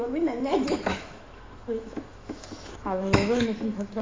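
Tableware clinking at a meal: glass water mugs and plates knocking on a glass tabletop, a few sharp clinks about a second in and again after three seconds, amid women's voices.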